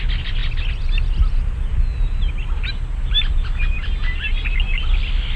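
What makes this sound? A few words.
bird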